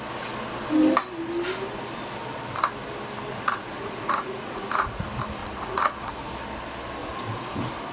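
A plastic spoon clicking and tapping against a plastic bowl: a string of light, sharp clicks spaced about half a second to a second apart, stopping a little after five and a half seconds in.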